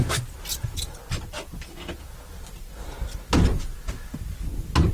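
Small clicks and taps of someone handling fittings in a small boat's cabin, with a sharp knock about three and a half seconds in and another near the end.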